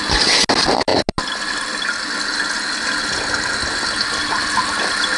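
Toilet tank refilling through its fill valve after a flush, with water running in as a steady hiss. A short clatter of knocks and clicks comes about a second in.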